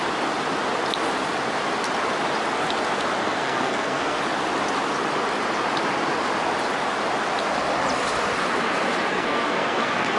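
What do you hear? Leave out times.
Steady rush of river water flowing and lapping over the stones at the bank, with a couple of faint clicks.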